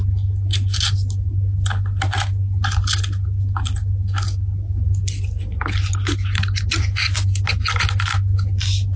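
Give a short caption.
Small scattered clicks, taps and scrapes of steel tweezers and fingertips on a smartphone's metal connector brackets and flex-cable connectors as they are pressed into place, with a steady low hum underneath.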